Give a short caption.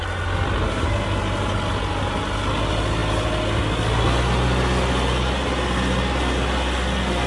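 Kubota M6040 tractor's four-cylinder diesel engine running under plowing load in mud.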